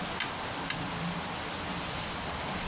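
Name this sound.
air rifle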